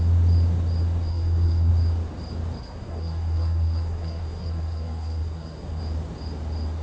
Woodbine Ave, East York, ON, Canada - Crickets, late evening.
Common field crickets, with a brief intervention from a passing aeroplane.
29 August 2022, 22:30